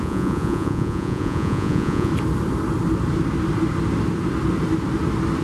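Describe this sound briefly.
Steady rumble of a Metrolink commuter train rolling along the track, heard from inside the passenger coach: an even running noise with no distinct wheel clicks.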